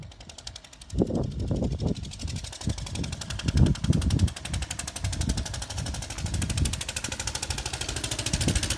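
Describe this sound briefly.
Lister-engined motorbike riding past.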